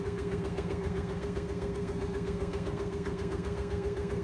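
A small boat's motor running steadily under way: a constant drone with one steady mid-pitched hum over a fast low throb.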